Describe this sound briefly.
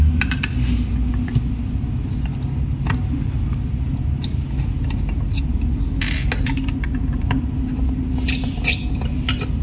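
Screwdriver backing the screws out of the cast aluminium cover of a Volvo I-Shift clutch valve unit: scattered small metallic clicks and clinks, with loosened screws set down on a wooden table. A steady low hum runs underneath.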